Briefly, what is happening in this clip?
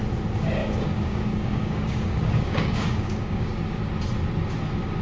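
Steady low hum inside a Siemens C651 metro car standing at the platform.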